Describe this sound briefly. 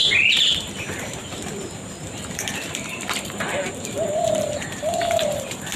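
House crows calling.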